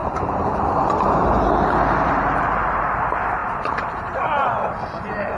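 Pickleball paddles popping against plastic balls, several sharp single hits scattered through, over a rush of noise that swells and fades over a few seconds. Voices come in near the end.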